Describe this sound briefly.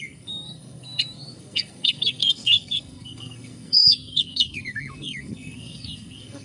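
Oriental magpie-robin singing in full voice.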